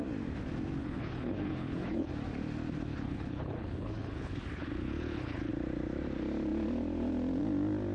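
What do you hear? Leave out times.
Husqvarna FC 450 four-stroke single-cylinder motocross engine being ridden hard, its revs rising and falling over and over with the throttle and gear changes.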